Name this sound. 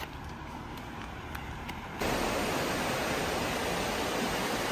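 river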